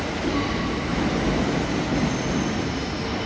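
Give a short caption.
Kintetsu 23000 series Ise-Shima Liner limited express train running slowly into an underground platform, its wheels and motors rumbling with echo.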